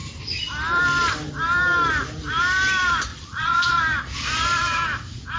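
A crow cawing six times, about one caw a second, each call rising and falling. Faint rustling of dry rice straw being pulled from a haystack lies beneath.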